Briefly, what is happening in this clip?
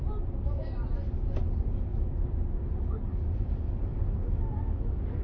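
Moving bus heard from inside the cabin: a steady low engine and road drone with a constant hum over it.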